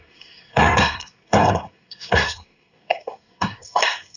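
A glass bowl and a wooden spatula knocking against a glass blender jug as gram flour is tapped and scraped out into it. There is a run of sharp knocks and clinks: three louder ones in the first two and a half seconds, then several softer ones.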